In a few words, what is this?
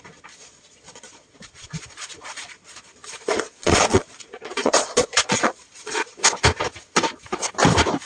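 hob scraper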